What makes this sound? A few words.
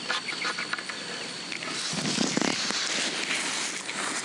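mallet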